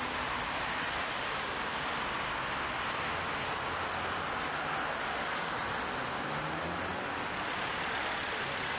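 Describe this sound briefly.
City street traffic.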